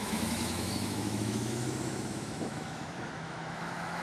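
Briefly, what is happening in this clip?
Heavy vintage diesel lorries driving past close by, one after another.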